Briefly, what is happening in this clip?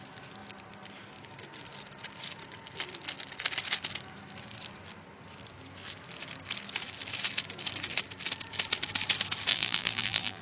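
Plastic crinkling and rustling as a zip-lock bag and a woven plastic sack are handled by hand. There are two spells of dense crackle.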